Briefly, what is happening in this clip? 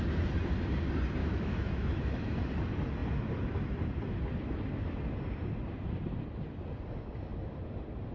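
The tail end of a freight train rolling past, a steady rumble of wheels on rail that fades gradually as the last car moves away.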